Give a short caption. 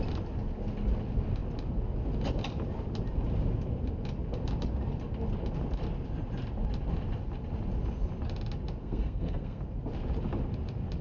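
Historic streetcar rolling along its track: a steady low rumble of the wheels on the rails, with irregular creaks and sharp clicks from the car as it rides.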